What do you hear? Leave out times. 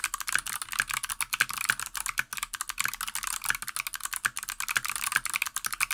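Fast typing on clicky mechanical keyboards: stock, unlubed Cherry MX Blue switches on an Anne Pro.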